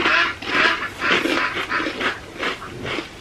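People chewing crunchy tortilla chips with salsa: a run of crunches, roughly two a second.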